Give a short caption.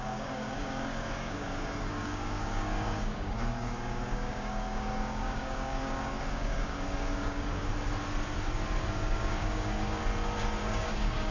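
BMW Spec E46 race car's inline-six engine at racing speed, heard from inside the cabin: revs climb hard through the gears, hold high.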